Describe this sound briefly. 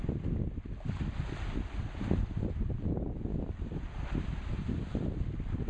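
Wind buffeting the microphone: a steady low rumble that rises and falls in gusts.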